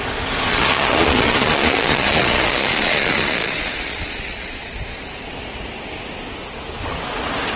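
Sea surf breaking on a sandy beach and washing up the shore, swelling about half a second in, easing off, then building again near the end as the next wave comes in. Wind rumbles on the microphone underneath.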